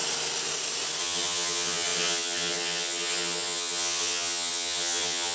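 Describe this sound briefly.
Gravity-feed spray gun hissing steadily as it sprays a jet black base coat onto a fiberglass door panel, the hiss swelling and easing slightly from pass to pass.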